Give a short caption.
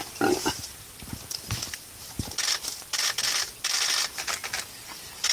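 Short raspy animal noises, about a dozen in irregular succession with quiet between them, from an impala being attacked and dragged by a hyena.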